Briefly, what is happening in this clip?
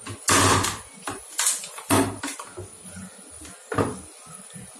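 Several sharp knocks and clatters of metal kitchenware as pathiri dough is pressed flat.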